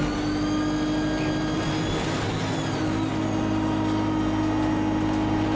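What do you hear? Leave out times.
Alexander Dennis Enviro 200 single-deck bus heard from inside the saloon while under way: a steady diesel engine note with a loud, high-pitched turbo whine.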